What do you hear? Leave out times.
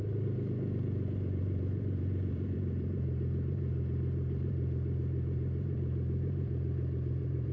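2010 Ford Taurus SHO's 3.5-litre EcoBoost V6 running through a cat- and resonator-delete exhaust with FloPro 4512RS mufflers and no X-pipe.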